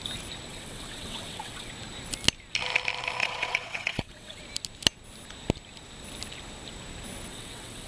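Sea water lapping and sloshing against a camera held at the surface in small waves, with a few sharp knocks. For about a second and a half near the middle the sound changes, with a few steady tones and quick pulses, as water washes over the camera.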